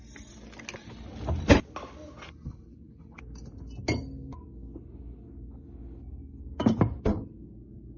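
Kitchen clatter of dishes and glassware: a sharp knock about two seconds in, a clink of glass about four seconds in as a glass cake dome is lifted, and a few quick clinks near the end as food is set on a plate.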